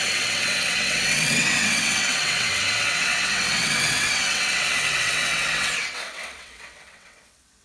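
Electric rotary polisher with a foam pad running at speed on a car's clear coat, a steady high whine that wavers slightly as it is worked over the paint. About five and a half seconds in it is switched off and winds down.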